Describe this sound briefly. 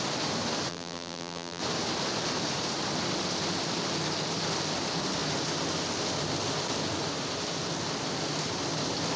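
Heavy rain pouring steadily and splashing on hard ground, an even, unbroken downpour.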